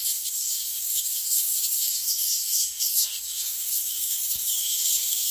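Aerosol carburetor cleaner sprayed through a straw into the passages of a Poulan chainsaw carburetor: a steady, loud hiss that flutters a little.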